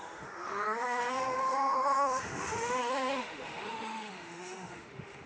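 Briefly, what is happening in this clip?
Zenoah G260PUM 26cc two-stroke engine of an RC catamaran running at high revs, its pitch wavering as the boat runs across the water.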